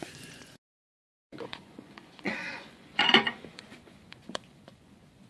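Hot oil sizzling in a cast-iron skillet as a towel wipes it round, cut off abruptly about half a second in. After a moment of silence, the heavy skillet clanks and scrapes onto a metal stove top, loudest twice in a row, then a few light clicks.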